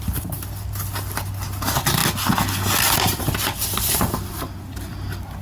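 Paper envelope rustling and crinkling as it is opened and a greeting card is worked out of it, with short scratchy paper noises throughout and a louder burst about two and a half seconds in.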